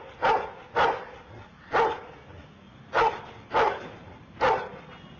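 Golden retriever barking seven times, single barks spaced about half a second to a second apart, counting out a number as a trained trick.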